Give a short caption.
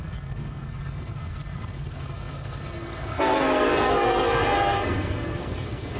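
Norfolk Southern freight locomotive's air horn sounding three blasts.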